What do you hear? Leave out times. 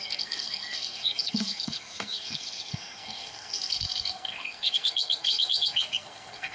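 Birds chirping and calling over a steady chorus of insects.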